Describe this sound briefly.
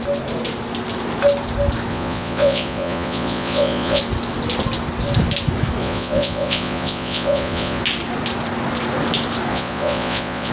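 Steady rain pattering and dripping onto a pool and wet patio tiles, a dense run of small drops. Short pitched plinks come now and then, over a low steady hum.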